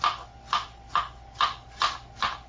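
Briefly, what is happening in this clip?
Kitchen knife slicing a banana into rounds on a plastic cutting board.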